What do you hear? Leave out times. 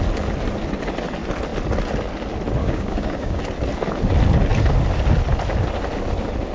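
Mountain bike riding down a dirt and gravel trail: wind rumbling on the handlebar camera's microphone over tyres rolling on the gravel, with scattered knocks and rattles from the bike over bumps.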